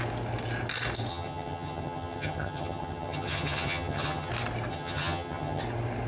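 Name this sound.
cashews in wok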